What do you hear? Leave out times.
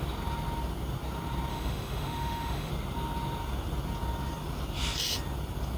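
Steady low rumble of an idling truck heard inside a sleeper cab, with a faint beep repeating on and off.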